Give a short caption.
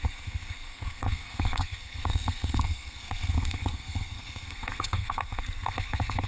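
Mountain bike riding fast down a rough dirt and rock trail: low wind rumble on the microphone with constant irregular rattling and knocking as the bike jolts over the ground.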